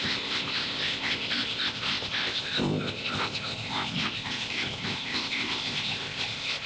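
Pugs jostling on a concrete floor: many small clicks and scuffles over a steady hiss, with one short cry from a dog about two and a half seconds in.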